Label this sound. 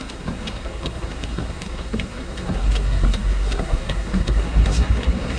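ticking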